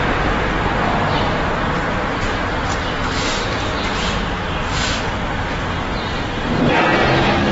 Herxheim bei Landau (Pfalz), Deutschland - Morgenstimmung in Hayna
Eine Straße wird gefegt. Ein Getränkelieferant entlädt seinen Wagen. Ein LKW fährt vorbei- Vogelgezwitscher.
Germany, 10 May 2019